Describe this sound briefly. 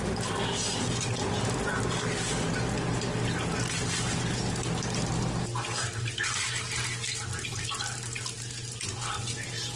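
Gloved fingers pressing and turning a fish fillet in a disposable foil pan of breadcrumbs: scattered small crackles and rustles of crumbs and crinkling foil, over a steady low hum.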